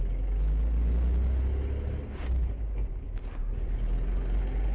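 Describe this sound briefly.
Loud, deep rumble with scattered clicks and knocks.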